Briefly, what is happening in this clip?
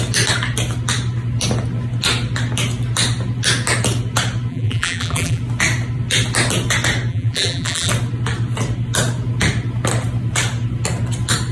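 Metal taps on patent-leather tap shoes striking a hard tiled floor: quick, uneven runs of sharp clicks, some louder accented strikes among them, over a steady low hum.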